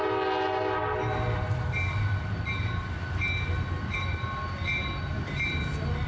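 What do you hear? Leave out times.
CSX diesel locomotive's multi-note air horn sounding the grade-crossing signal, long, long, short, long, over the rising rumble of its engine as it approaches.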